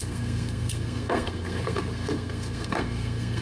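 Cardboard juice boxes and plastic applesauce cups being picked up and set down on a tabletop, giving a few sharp taps and knocks; the loudest comes about a second in. A steady low hum runs underneath.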